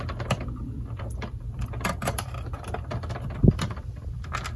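Light clicks and taps of hard plastic as fingers pry at the snap-on engine cover of a vintage G.I. Joe Cobra WOLF toy vehicle, with one louder knock a little past halfway.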